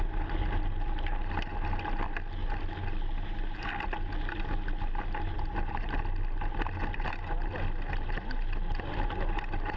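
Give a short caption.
Mountain bike rolling over a loose gravel track: continuous crunch of knobbly tyres on stones and the bike rattling, with a steady low rumble of wind on the bike-mounted camera.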